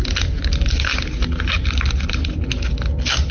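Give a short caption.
A trading-card booster pack wrapper being torn open and crinkled.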